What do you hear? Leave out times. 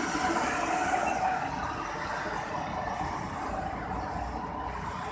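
Road traffic passing on a street.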